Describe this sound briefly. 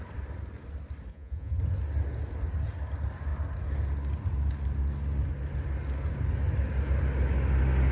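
A motor vehicle approaching along the road and passing close by.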